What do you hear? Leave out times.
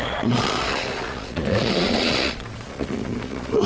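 Arm wrestlers straining: several short grunts that fall in pitch and heavy, breathy exhalations, played back from a vinyl record with a steady low hum underneath.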